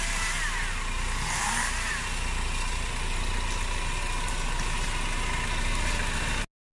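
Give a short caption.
Engine of an off-road 4x4 running steadily at low revs as the vehicle moves slowly along a rough trail, with two brief moments where the sound cuts out completely.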